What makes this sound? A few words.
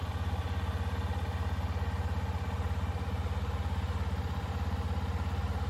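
motorcycle engine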